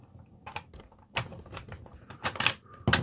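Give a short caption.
3D-printed PLA plastic box parts clicking and clacking against each other as they are handled and slotted into place.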